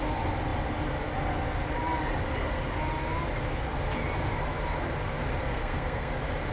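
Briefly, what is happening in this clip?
Running noise heard inside a JR East Tokaido Line electric commuter train at speed: a steady rumble of the wheels on the rails, with a faint low hum.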